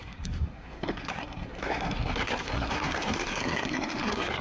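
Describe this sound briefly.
Footsteps and a kick scooter moving across a grass lawn.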